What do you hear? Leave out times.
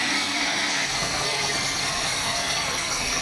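A sawmill's band saw runs steadily, its blade cutting lengthwise through a large log.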